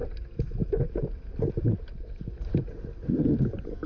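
Muffled underwater noise picked up through a camera housing. Irregular low rumbling and short knocks of water movement and handling as a speared fish is pulled in on the spear line.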